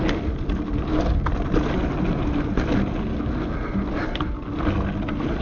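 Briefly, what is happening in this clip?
Gravel bike tyres rolling over a packed-dirt jump line, with the bike rattling and knocking over the bumps.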